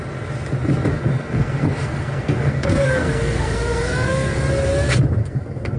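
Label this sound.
power window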